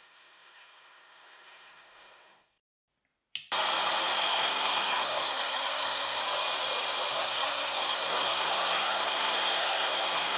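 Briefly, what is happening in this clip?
A run of coffee-making sounds. First a softer hiss.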